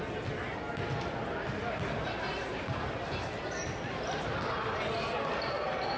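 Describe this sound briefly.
A basketball bouncing on a hardwood gym floor, with the sharp knocks of dribbling and play, amid players' and spectators' voices in an echoing gymnasium.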